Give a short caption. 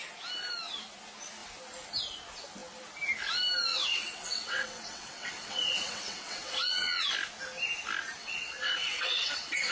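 Several birds calling.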